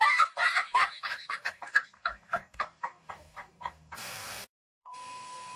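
A boy laughing hard in a run of cackling bursts that slow and fade. Near the end comes a short burst of TV static, a moment of silence, and then a steady high test-pattern beep over hiss.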